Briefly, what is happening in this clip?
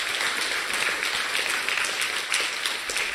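Audience applauding.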